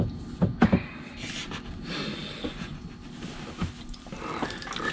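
Low steady hum of a small water-system pump running, with liquid trickling into a plastic bucket. A few sharp knocks from the hoses being handled come in the first second.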